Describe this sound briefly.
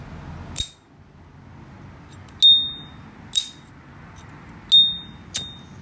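S.T. Dupont Line 2 gold-plated lighter's lid being snapped shut and flicked open: a series of five sharp metal clicks. Most ring on briefly as a high, clear ping, the lighter's well-known 'cling' when the lid opens.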